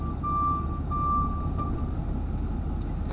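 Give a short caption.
Heavy construction machinery's diesel engine running with a steady low drone while a crawler crane lifts a precast concrete panel.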